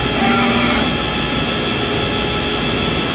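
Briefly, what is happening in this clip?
Walter Helitronic Power CNC tool grinder running: a steady machine hum with several constant whine tones from its spindle, pumps and fans.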